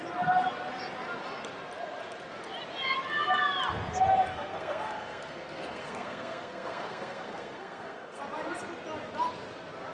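Voices shouting from the sidelines of a grappling match over the steady murmur of an indoor tournament hall, the loudest shouts about two and a half to four and a half seconds in.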